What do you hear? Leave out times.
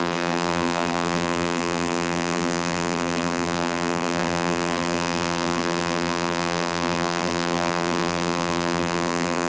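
Chocolate depositor and biscuit production line running: a loud, steady machine hiss with a thin high whine over it.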